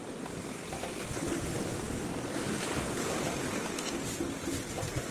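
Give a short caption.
Sea waves washing and foaming against shoreline rocks.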